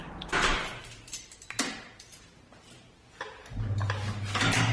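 Clicks and knocks of a door and its metal handle being worked, followed near the end by a low steady hum lasting about a second.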